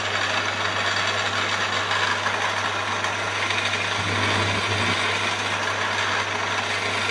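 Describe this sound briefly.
Milling machine spindle running a twist drill into a solid aluminium block: a steady motor hum with the drill's cutting noise.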